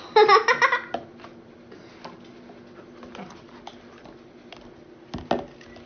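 Soft slime being squeezed and stretched by hand in a plastic tub, giving small sticky clicks and squelches. About half a second in there is a short, high-pitched vocal squeal, and near the end one sharp knock.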